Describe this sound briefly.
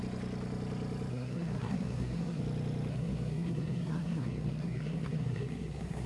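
2011 Yanmar SV15 mini excavator's small three-cylinder diesel engine running at a steady idle.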